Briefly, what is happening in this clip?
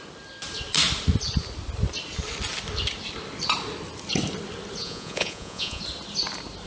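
Cutlery clinking and scraping on china plates during a meal, with scattered sharp clinks.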